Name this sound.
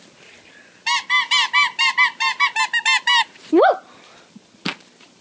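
squeaky toy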